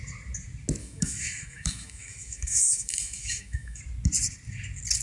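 Taps on a tablet touchscreen: about five sharp, separate clicks spread over a few seconds, with soft scratchy hiss between them.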